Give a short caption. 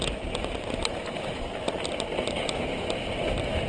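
Mountain bike riding over a dry, rocky dirt singletrack: a steady rumble and rattle of tyres and bike over the trail, with a few sharp clicks and knocks now and then as it hits rocks.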